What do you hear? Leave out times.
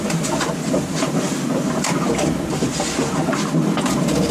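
Scissors snipping irregularly into a fabric sail bag, with handling rustle.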